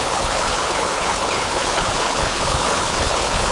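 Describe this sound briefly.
Pond fountain spraying water that falls back onto the pond surface, a steady splashing hiss.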